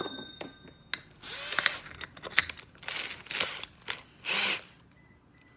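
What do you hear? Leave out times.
Milwaukee cordless drill spinning a 2 1/8 inch hole saw on an arbor in the air, run in short bursts with clicks from handling.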